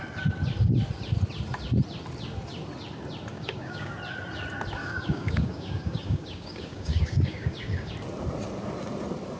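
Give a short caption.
Dull thumps.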